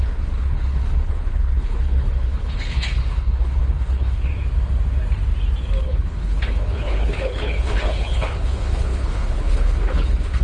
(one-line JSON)
{"title": "Düsseldorf, Hofgarten, Jan Wellem Passage", "date": "2008-08-21 09:17:00", "description": "In der Passage, das Hereinrollen eines Radkuriers mit Walkie Talkie, Verkehr und Schritte\nsoundmap nrw: social ambiences/ listen to the people - in & outdoor nearfield recordings", "latitude": "51.23", "longitude": "6.78", "altitude": "41", "timezone": "Europe/Berlin"}